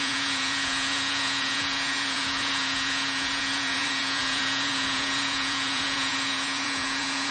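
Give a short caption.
Hair dryer blowing steadily: a motor hum under a rush of air, heating a vinyl decal so it softens and lies flat on the motorcycle's bodywork.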